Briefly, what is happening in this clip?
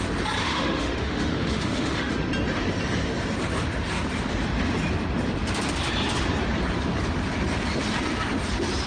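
Freight train of tank cars rolling past at close range: a steady rumble of wheels on rail with a clickety-clack over the joints, and a few brief higher-pitched screeches.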